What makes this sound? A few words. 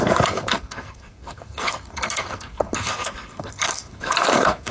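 string lights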